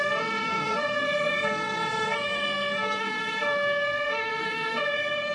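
Two-tone siren of an airport fire-rescue truck, alternating steadily between a high and a low note.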